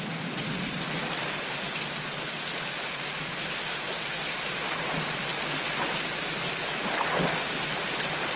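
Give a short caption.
Steady rain falling, a dense even hiss.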